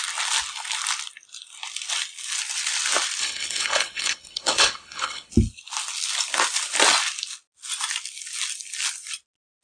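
Clear plastic wrapping and bubble wrap crinkling in irregular bursts as hands unwrap a small metal miniature, with a sharp click a little before halfway (the loudest sound) and a dull thump just after it.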